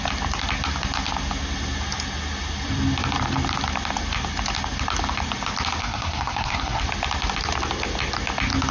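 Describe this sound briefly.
Fast typing on a split mechanical keyboard with clear cases and purple keycaps: a dense, continuous stream of key clicks and clacks.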